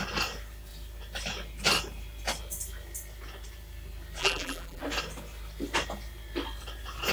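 Spoon scraping and knocking against a metal pan as flour and raisins are stirred while roasting in oil, in irregular clicks and scrapes, a few every second or two.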